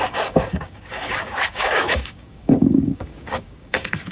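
Cardstock being handled: soft rustling and scraping of paper against paper and the craft mat, with a few light clicks and one sharp knock a little after halfway.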